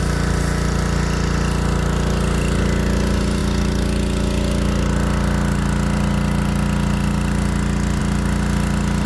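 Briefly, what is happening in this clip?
Pressure washer's small engine running steadily at a constant pitch, with the hiss of its water jet spraying onto the car's body.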